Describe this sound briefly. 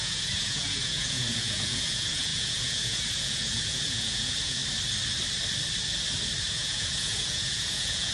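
Steady chorus of insects, a continuous high-pitched drone without pauses, over a low background rumble.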